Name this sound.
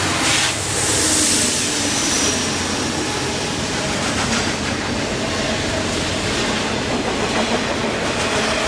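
freight train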